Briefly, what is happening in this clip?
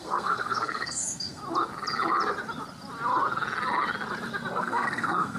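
A chorus of European water frogs croaking, many calls overlapping almost without pause.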